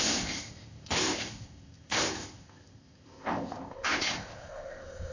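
Pneumatic coil nail guns on an automatic pallet block nailing machine firing. Each shot is a sharp crack trailing off into a short hiss: three loud shots about a second apart, then a few weaker ones over a steady machine hum.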